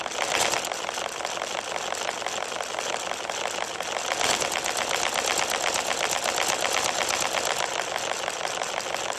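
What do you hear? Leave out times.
Hand-cranked Lego Technic model of an inline two-cylinder diesel engine being run.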